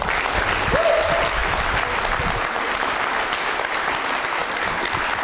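Audience applauding, breaking out suddenly and continuing steadily.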